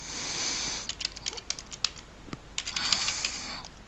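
Computer keyboard keys clicking in a short run of taps, between two soft rushes of noise, one at the start and one about three seconds in.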